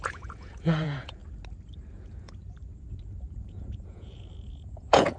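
Handling noise from the filming phone: a short vocal sound about a second in, a brief high tone around four seconds in, and a loud knock against the microphone near the end.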